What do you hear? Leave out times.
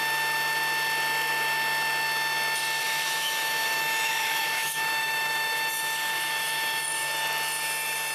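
Felder FB 510 band saw running with a steady whine as its blade cuts into a large dried wood burl.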